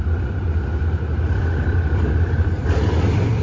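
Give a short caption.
Diesel locomotive running with a steady low rumble and a slowly rising whine.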